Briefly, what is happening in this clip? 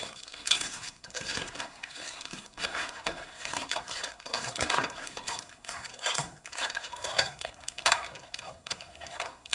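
Wooden spatula stirring and scraping chili-seasoned raw crab through a glass mixing bowl, with many short clinks and scrapes against the glass.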